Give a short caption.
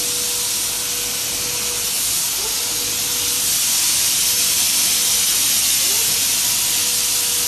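Flatbed printer running.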